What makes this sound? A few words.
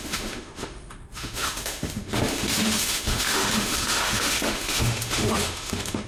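plastic wrapping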